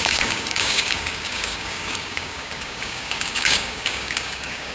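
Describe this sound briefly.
Plastic-film packs of wet wipes crinkling and clicking as they are handled, in irregular bursts of sharp crackles.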